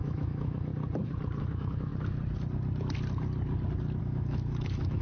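Small boat's motor running steadily, a low drone, with a few light knocks over it.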